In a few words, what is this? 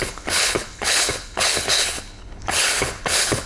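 compressed air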